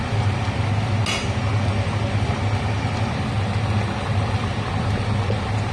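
A steady low hum, with one sharp click about a second in: a wooden spatula knocking against a stainless steel cooking pot.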